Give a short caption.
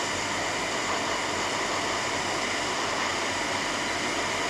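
Hot-air rework station blowing steadily on a phone's power-amplifier (PFO) chip during reballing and fitting: a rushing air noise with a faint steady whine.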